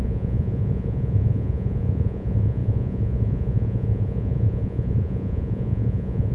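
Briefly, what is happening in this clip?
Steady low-pitched machine hum, a deep drone with fainter higher tones that does not change, which the resident takes for machinery running in a neighbouring apartment.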